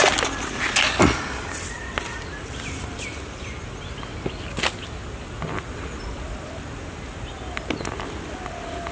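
Crisp banana leaves rustling and a few sharp knocks in the first second or so, as a whole roasted chicken is handled out of its leaf wrapping into a stainless-steel bowl. After that, only faint outdoor background with a few bird chirps.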